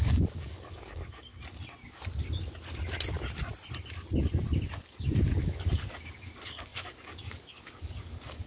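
A puppy panting hard during play, tired out. A few dull low bumps sound through it, the loudest just after the start.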